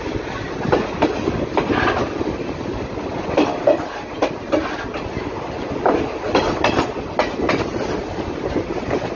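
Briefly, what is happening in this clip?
Passenger train running on its rails, heard from an open carriage window: a steady rumble with the clickety-clack of the wheels over rail joints, and a few brief high wheel squeals.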